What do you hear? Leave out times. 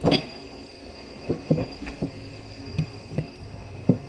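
Knife and fork knocking and scraping on a plate while cutting a burger: scattered short knocks.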